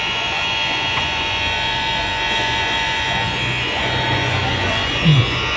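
WMARK NG-115 cordless hair clipper running steadily at an even pitch, smooth and not noisy. A brief low sound cuts in about five seconds in.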